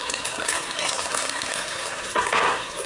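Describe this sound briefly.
Beef broth poured from a glass measuring cup into a cast-iron skillet of simmering steak and gravy: faint bubbling and liquid sounds, with a few soft clicks and pops.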